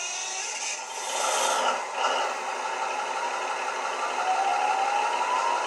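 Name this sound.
model locomotive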